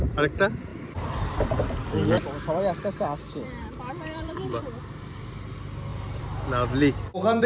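People talking in low voices over a steady low rumble; the rumble cuts off abruptly near the end.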